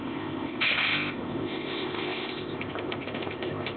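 A hamster scrabbling over a small plastic keyboard, its feet clicking the keys: a short rattling clatter about a second in, then a run of faint rapid clicks.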